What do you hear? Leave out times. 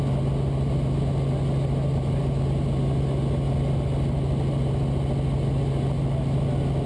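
Robinson R44 Raven II helicopter in level flight, heard inside the cabin: a steady, loud drone of its six-cylinder Lycoming IO-540 engine and rotors with a strong low hum that never changes.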